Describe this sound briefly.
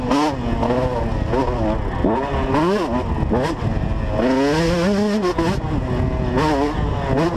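KTM 150 SX two-stroke motocross engine under hard riding, revving up and falling back over and over as the rider shifts and rolls on and off the throttle. Wind rushes over the helmet-camera microphone.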